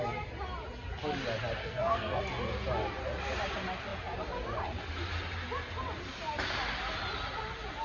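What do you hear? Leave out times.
Ice hockey rink sound during play: spectators talking and calling out over the scrape of skates on the ice.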